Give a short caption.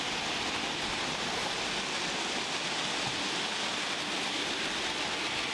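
Steady rushing hiss of Hornby and Bachmann model trains running round an OO-gauge layout, wheels and motors on the track, with faint voices in the background.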